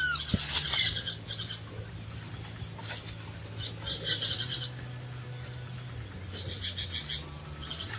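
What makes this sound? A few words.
birds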